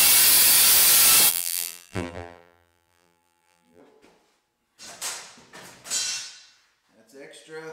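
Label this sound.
circular saw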